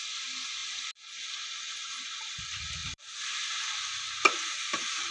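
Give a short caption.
Chicken in masala sizzling in a steel kadai as a steel ladle stirs it.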